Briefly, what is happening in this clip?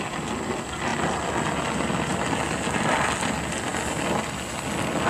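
Oxyacetylene torch flame hissing steadily on steel plate, with a faint sizzling as water boils and pops out of the joint being heated for brazing.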